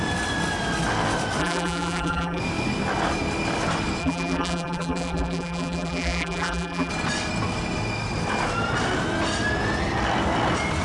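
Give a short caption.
Streetcar running on rails. Its wheels squeal in long high tones that rise and fall, over a steady rumble with clicks from the track.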